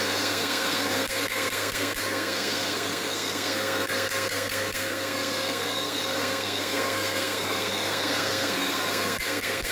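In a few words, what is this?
vacuum cleaner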